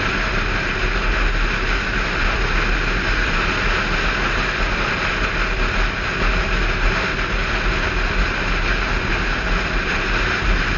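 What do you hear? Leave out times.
Motorcycle cruising at road speed: a steady rush of wind over the on-bike camera's microphone mixed with the engine's even drone.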